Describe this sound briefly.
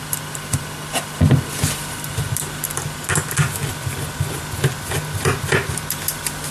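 Small irregular clicks and taps of metal tweezers and parts against a smartphone's plastic and metal frame during disassembly, over a faint steady hum.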